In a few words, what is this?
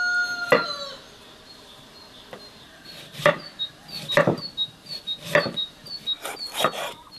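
rooster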